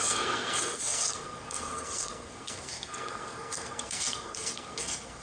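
Multi-blade cartridge razor scraping over a lathered scalp in a run of short strokes, each a quiet rasp, a "za, za, za": the sign that the blades are meeting and cutting stubble.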